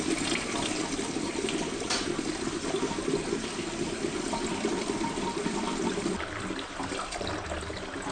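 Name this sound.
liquid pouring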